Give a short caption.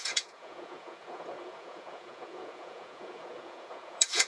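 Steady cockpit noise of a Boeing 737 in descent: airflow and air-conditioning hum with a low steady tone.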